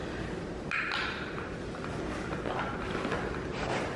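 A sharp click about a second in, followed by a fainter one, over a steady hiss of room noise.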